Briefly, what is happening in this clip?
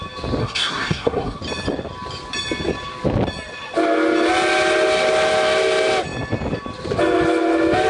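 Steam locomotive's chime whistle blowing the grade-crossing signal: two long blasts, a short one, and a final long one. Before and after the whistle, the train's wheels click rhythmically over the rail joints with a running rumble.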